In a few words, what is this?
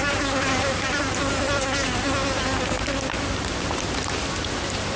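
insect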